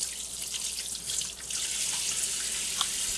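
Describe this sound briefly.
Kitchen faucet running into a stainless steel sink, the stream splashing as a fish fillet is rinsed under it.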